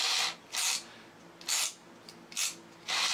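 A single small motor and plastic gear train in a ratchet-modified Tomy Dingbot toy robot whirring in five bursts as it is driven forward in spurts. The first and last bursts are the longest, with three short ones between.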